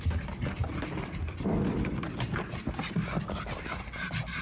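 A pug panting, with quick, rapid taps of its paws as it runs on a treadmill belt.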